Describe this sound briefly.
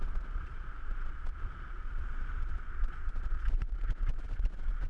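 Mountain bike rolling fast down a rough dirt singletrack: constant rattling and knocking over the bumps, with wind rumbling on the microphone.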